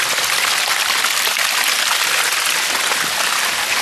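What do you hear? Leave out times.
Steady rain falling.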